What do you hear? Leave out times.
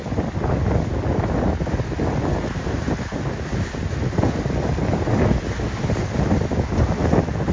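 Gusty wind buffeting the microphone over the wash of choppy sea and surf, with waves breaking on rocks.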